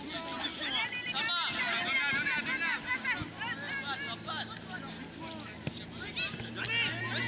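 High-pitched children's voices shouting and calling across a football pitch, busiest in the first half, with a single sharp knock about six and a half seconds in.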